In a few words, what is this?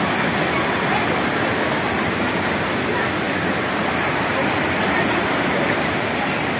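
falling water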